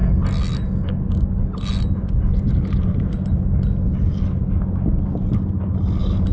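Wind rumbling on the microphone, with a few short scraping rustles from hands handling a spinning rod and reel.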